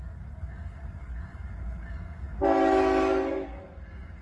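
Approaching diesel freight locomotive's air horn sounding one blast of about a second, midway through, over a steady low rumble.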